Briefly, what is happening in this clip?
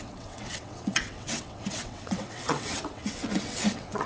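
Gloved hands handling hoses and plastic parts around a car engine's intake manifold: irregular light clicks, knocks and rubbing.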